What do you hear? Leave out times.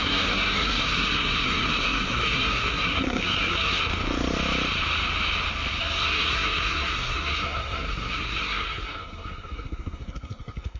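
ATV engine running under way on a dirt trail, its revs rising and falling with the throttle.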